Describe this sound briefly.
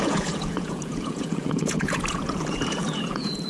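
Kayak paddle dipping into calm water, with irregular splashes and water trickling off the blade.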